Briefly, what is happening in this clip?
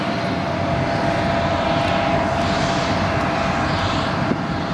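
Airbus A330-900neo's Rolls-Royce Trent 7000 turbofans at takeoff thrust as the airliner climbs away.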